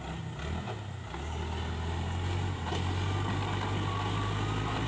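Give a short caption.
Case 580K backhoe loader's four-cylinder diesel engine running.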